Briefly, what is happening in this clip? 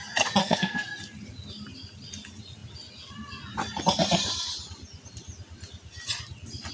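Farmyard fowl calling, chickens clucking and crowing.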